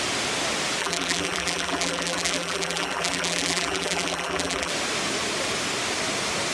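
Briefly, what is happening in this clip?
Kravica waterfall: the steady rush of water pouring over the falls, even and unchanging in level.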